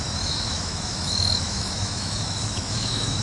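Crickets chirping: a steady high trill with louder pulses about every second and a half.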